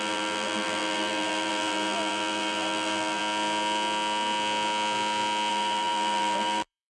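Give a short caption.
A gong being rolled.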